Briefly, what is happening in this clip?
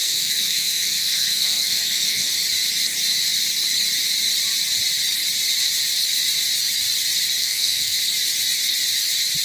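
Steady, high-pitched drone of a daytime insect chorus, unbroken throughout.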